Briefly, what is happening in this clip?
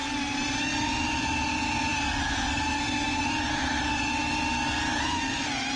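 GEPRC Cinelog35 cinewhoop's brushless motors and ducted propellers whining steadily in flight.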